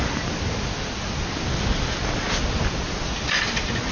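A steady low hiss of room noise, with a faint tick midway and a brief rustle near the end.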